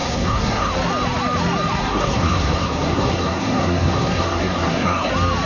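Several emergency sirens sounding together, each rising and falling quickly so that their wails overlap in a continuous, even pattern.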